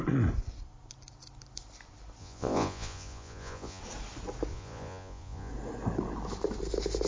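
A throat clear near the start, then faint scratching and small clicks of a micro screwdriver tip working in the punched brogue holes of a leather shoe toe cap, picking out solvent-softened old polish. Near the end the strokes come quicker and louder, in a dense run of short scratches.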